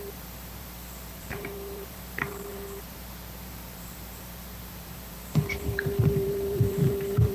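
A low steady hum from an open computer microphone with a few faint clicks. From about five and a half seconds in comes a run of irregular knocks and taps close to the microphone, such as hands working at a desk and computer, with a steady tone under them.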